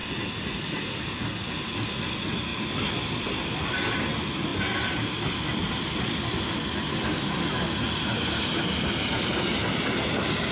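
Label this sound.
steam train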